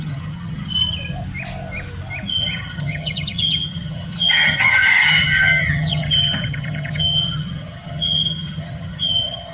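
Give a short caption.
Several birds calling: many short repeated chirps and trills.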